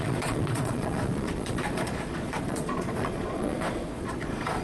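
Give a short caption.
Thin bamboo strips of a plaited winnowing basket clicking and crackling irregularly as they are bent and tucked in by hand.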